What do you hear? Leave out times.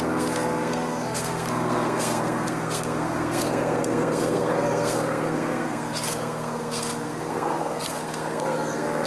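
A low engine drone, swelling and fading, carries through.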